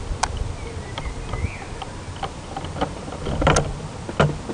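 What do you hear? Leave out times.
Handling noise from a handheld camera being moved.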